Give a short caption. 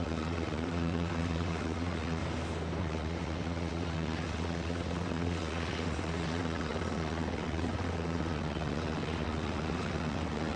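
French Navy Aérospatiale Alouette III helicopter in flight: its Turbomeca Artouste turboshaft and rotor run steadily and loudly, with a strong low hum.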